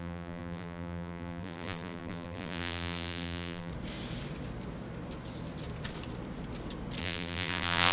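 Wax paper rustling and crinkling as it is lifted and folded over, starting about six and a half seconds in and growing louder; before that only a faint steady hum.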